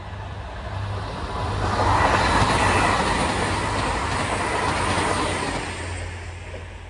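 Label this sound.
train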